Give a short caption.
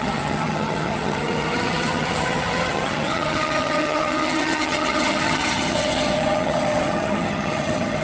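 Joysway X-Blaze RC speedboat's brushless electric motor whining at speed.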